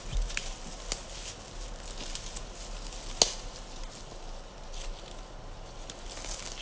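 Footsteps moving through forest undergrowth and leaf litter: irregular rustling and light snapping, with one sharper snap about three seconds in.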